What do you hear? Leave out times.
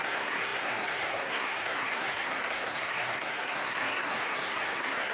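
A large audience applauding steadily without a break.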